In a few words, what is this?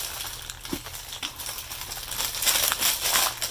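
plastic bag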